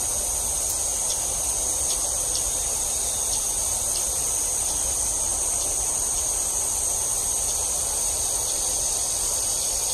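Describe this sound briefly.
Steady, high-pitched chorus of trilling insects, continuous and unchanging.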